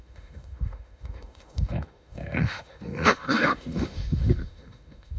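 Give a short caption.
Wild boars squealing and grunting in a short scuffle as one drives another away.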